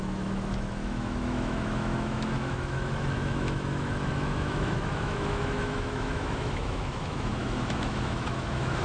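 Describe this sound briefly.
Volkswagen car engine heard from inside the cabin, accelerating along the road: its pitch climbs, drops back at gear changes and climbs again, over steady road noise.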